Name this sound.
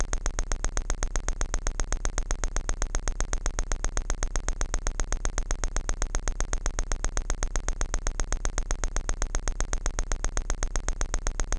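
click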